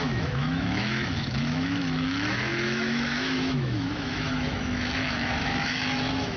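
Lifted mud truck's engine revving hard through a mud hole, its pitch rising and dipping several times, then holding steady through the second half, over a loud rushing noise of water and mud thrown by the big tires.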